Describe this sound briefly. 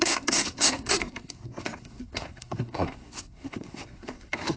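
Hand Torx T20 screwdriver backing out two screws from plastic console trim.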